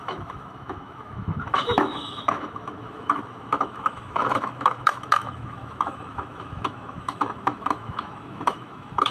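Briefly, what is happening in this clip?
Hard plastic parts of a toddler's ride-on push car being handled and fitted together: irregular clicks, knocks and rattles, with a few heavier thuds, over a steady background hum.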